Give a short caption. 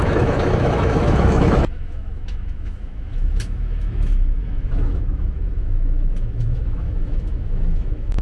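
Road and engine noise of a vehicle driving, heard from inside: a steady rumble with tyre hiss.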